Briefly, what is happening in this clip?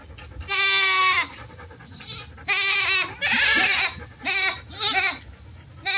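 Goats bleating over and over: about a dozen short, quavering calls at differing pitches.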